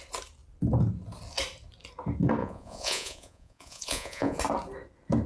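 Watermelon rind being torn off by hand, piece by piece: a run of about ten sharp, crisp snaps, irregularly spaced.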